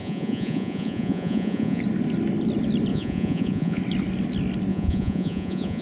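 Outdoor ambience: a steady low rumble with a faint hum, while small birds chirp again and again from the trees. A couple of low thumps come about four and a half seconds in.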